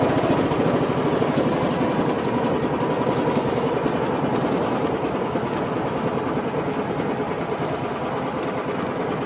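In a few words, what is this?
boat engine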